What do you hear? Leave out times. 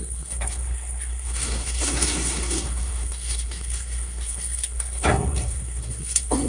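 Split chinaberry (China ball) wood pieces clunking as they are set one by one into a cast-iron skillet on the smoker's burner.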